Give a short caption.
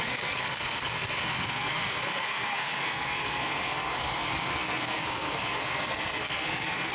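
A hydraulic crimping tool's motor whining steadily, its pitch sinking slightly as it presses a connector onto thick braided copper ground wire.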